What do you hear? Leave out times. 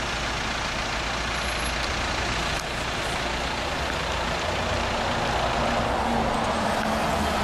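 Steady city road traffic noise from passing cars and buses, with a few short sharp clicks.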